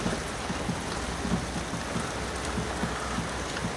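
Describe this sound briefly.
Heavy rain falling steadily, a dense even hiss, with frequent dull taps of drops landing close by.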